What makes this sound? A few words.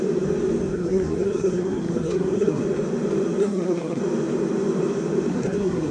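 anvil hammering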